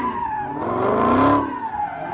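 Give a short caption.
Dodge Charger SRT Hellcat Redeye's supercharged V8 revving up and down over and over while the rear tyres squeal in a steady, wavering screech as the car spins donuts.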